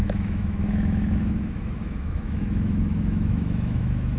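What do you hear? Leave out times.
Car engine idling, heard from inside the cabin while stopped at a traffic light, with other vehicles passing.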